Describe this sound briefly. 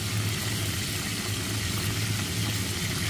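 Chicken drumsticks sizzling in hot oil in a pan, over a steady low hum.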